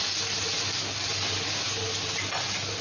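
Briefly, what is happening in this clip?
Sliced potatoes shallow-frying in oil in a frying pan: a steady sizzle, with a few clicks of a utensil turning them.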